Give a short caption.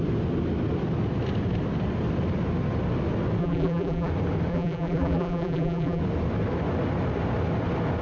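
Ryko Softgloss Maxx rollover car wash machine running over the car, a loud, steady rushing noise with no breaks, heard from inside the car.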